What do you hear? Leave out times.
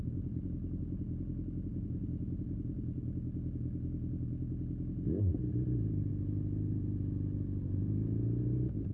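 BMW S1000XR's inline-four engine running at low road speed, mostly steady.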